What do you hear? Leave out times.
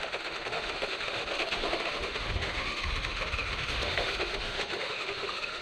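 Battery-powered Ruko 1601AMP2 4WD RC truck's electric drive motors and gears whining as it drives over grass and gravel.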